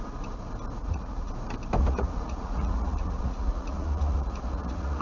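A car pulling away from the curb, heard from inside the cabin: a low engine and road rumble that swells as it moves off, with a turn signal ticking steadily. A single thump about one and a half seconds in.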